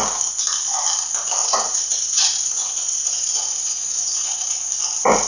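Diced vegetables sizzling steadily in a frying pan, with a kitchen knife cutting tomatoes on a wooden cutting board: a knock of the blade on the board just after the start, another about one and a half seconds in, and two close together near the end.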